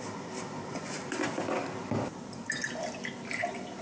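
A few light knocks and one sharp tap on the counter about two seconds in, then milk poured from a paper carton into a glass tumbler, splashing and dripping.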